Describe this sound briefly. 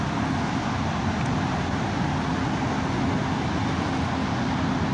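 Steady, unbroken noise of distant city traffic, with a faint steady hum in it.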